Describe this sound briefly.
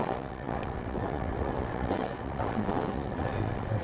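Meitetsu electric train running along the line, heard from inside the front of the car: a steady running noise with frequent sharp clicks of the wheels over the rails.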